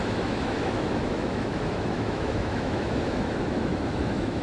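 Steady rush of sea surf breaking on rocks, with wind on the microphone.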